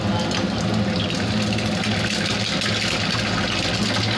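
Two eggs frying in hot oil in a nonstick pan: a steady sizzle with crackling spatter that grows busier about one and a half seconds in, over a steady low hum.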